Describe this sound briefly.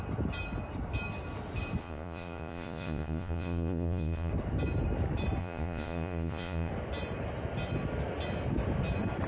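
A train running past with a heavy low rumble.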